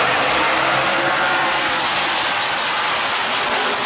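A pack of NASCAR stock cars' V8 engines running past on the track in a continuous loud rush. It is loudest about a second in, then settles into a steady engine drone as more cars follow.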